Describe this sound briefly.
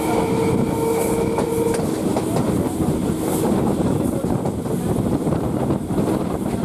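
Suburban electric local train running at speed, heard from an open door of the coach: steady rumble of wheels on rail with clickety-clack over the rail joints and wind rush.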